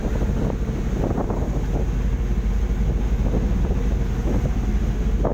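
Steady wind buffeting the microphone over the continuous low rumble of a fishing vessel at sea.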